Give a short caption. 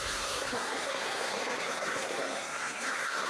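EM-Racing Tyrant 1/8-scale RC monster truck driving on snow: its brushless electric motor whines, rising and falling with the throttle, over a steady hiss of the tyres throwing snow.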